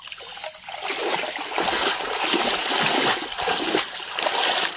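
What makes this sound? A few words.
water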